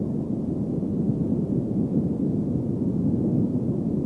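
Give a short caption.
A steady low rumble of noise with no distinct events, slowly getting louder.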